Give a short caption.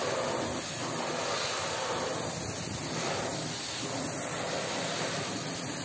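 High-pressure water jet spraying steadily onto a truck, a constant hiss.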